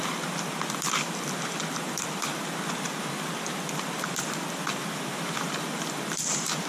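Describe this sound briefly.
Dry shredded cedar bark crackling in a string of short, sharp, irregular clicks as it is worked between gloved hands into a tinder bundle with fireweed fluff.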